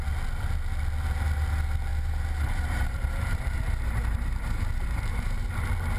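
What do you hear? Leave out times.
Honda Varadero motorcycle's V-twin engine running steadily at speed on a dirt track, with wind rushing over the camera.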